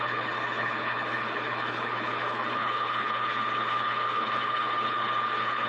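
Metal lathe running, its cutting tool facing the end of a spinning brass bar: a steady machine hum with a constant high whine.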